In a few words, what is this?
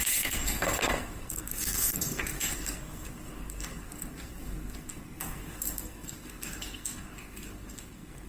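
cardboard box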